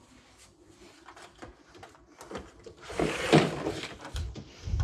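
Phone microphone handling noise: scattered small knocks and rustles, a louder noisy burst about three seconds in, and a low rumble near the end.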